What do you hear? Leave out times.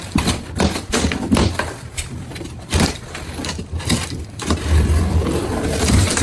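Scissors cutting plastic packing straps on a large cardboard box, with irregular sharp clicks and knocks.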